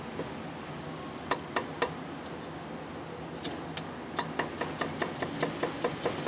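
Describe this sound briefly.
Cleaver chopping meat on a thick round wooden chopping block: sharp single chops in small groups.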